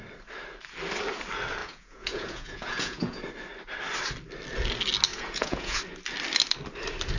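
Heavy breathing of a caver climbing a rope on an ascender, mixed with scrapes and clicks of the climbing gear against the rope and rock.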